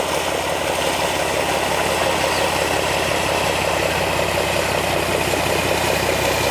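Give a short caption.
Small fishing boat's engine running with a steady low drone, over the rushing wash of its wake, growing louder as the boat comes close.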